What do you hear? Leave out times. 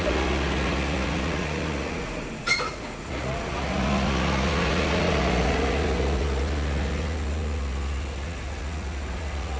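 Kubota's engine running and driving off.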